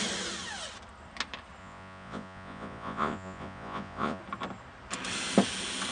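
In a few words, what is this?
cordless drill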